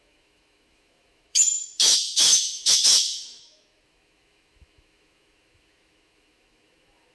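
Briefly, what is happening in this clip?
Black francolin calling.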